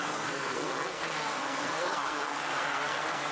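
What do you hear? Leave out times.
Two-stroke supercross motorcycle engines revving up and down on the track over a steady crowd-like background haze.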